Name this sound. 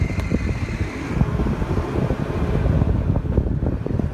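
vehicle engine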